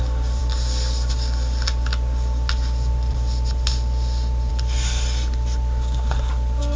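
Hands sliding over and tapping tarot cards on a cloth-covered table: soft scratchy rustles and scattered light clicks of long fingernails on the card stock, over a steady low hum.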